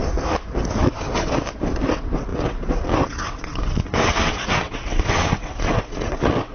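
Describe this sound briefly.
Mouthfuls of fluffy freezer frost being bitten and chewed: dense crunching and crackling.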